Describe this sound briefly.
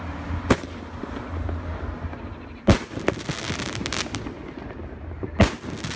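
A 12-shot 2.5-inch aerial shell firework cake firing.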